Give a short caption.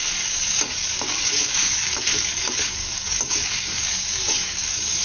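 Spiced fried rice sizzling in a kadhai while a metal slotted spoon stirs it, scraping against the pan.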